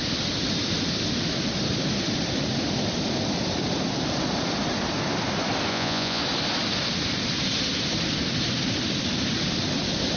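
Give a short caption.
Heavy ocean surf breaking and foaming: a continuous loud rushing hiss that swells and shifts abruptly a few times.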